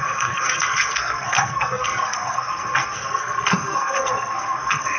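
Sliced cabbage and onion dropped by hand into a hot oiled frying pan: a scattering of light, irregular taps and clicks as the pieces land, with a faint steady tone underneath.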